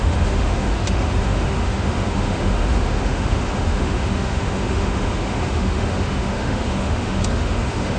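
Steady low road and engine rumble heard inside a moving car's cabin, with a faint click about a second in and another near the end.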